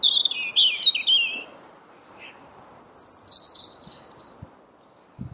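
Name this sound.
bird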